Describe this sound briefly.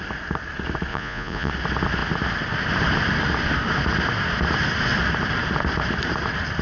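Wind buffeting the camera microphone over the rumble and rattle of a mountain bike rolling fast on a dirt road.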